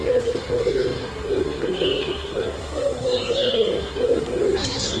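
A pigeon cooing in a run of low, wavering notes, with a couple of brief higher bird chirps in the middle.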